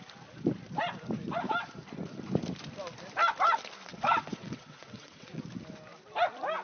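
Dogs barking and yelping in play: short, high barks in three bursts of several each, with lower scuffling between.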